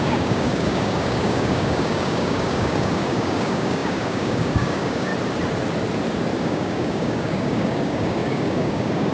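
Ocean surf washing up a sand beach: a steady, even rushing hiss.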